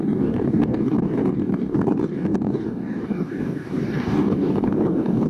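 Airbus A320 on final approach, its jet engines a steady low rumble mixed with heavy wind buffeting on the microphone. A faint high whine comes in about three seconds in and lasts over a second.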